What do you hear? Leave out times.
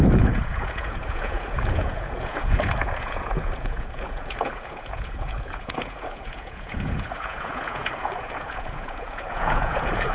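Muffled water noise picked up by an action camera held underwater, with scattered knocks.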